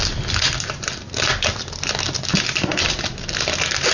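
A pack of 2021 Panini NBA Hoops basketball cards being opened by hand: the wrapper crinkling and tearing in faint, irregular crackles.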